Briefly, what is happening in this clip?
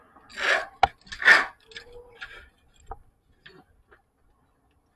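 Irregular light ticks, knocks and scrapes of a worker handling safety ropes and moving about on a corrugated metal roof.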